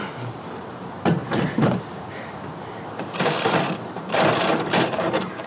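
A person moving about on a playground climbing structure: a few knocks and thumps on the equipment, then two longer rushing scrapes a little under a second apart.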